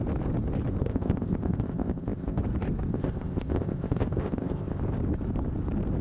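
Wind buffeting the microphone of a road bike riding at over 30 km/h: a loud, steady rushing rumble, with faint ticks scattered through it.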